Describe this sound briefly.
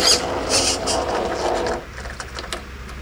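Redcat Ascent RC rock crawler's tyres and chassis tapping, clicking and scraping over rocks and a log as it crawls slowly.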